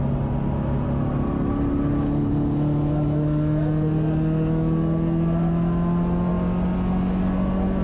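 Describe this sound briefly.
Race car engine heard from inside the cockpit.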